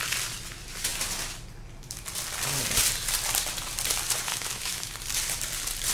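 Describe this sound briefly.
Small plastic zip-top bags of diamond painting drills crinkling as they are handled and sorted.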